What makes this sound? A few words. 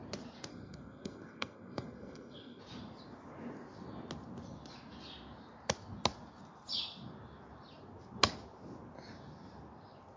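bird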